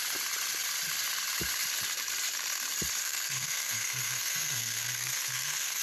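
Two battery-powered Thomas & Friends toy engines, Gordon and James, pushing head-on against each other, their electric motors whirring and plastic gears rattling steadily.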